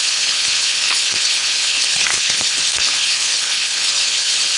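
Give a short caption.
Steady hiss with scattered light clicks and taps of plastic LEGO bricks being handled, set down on the table and pressed together.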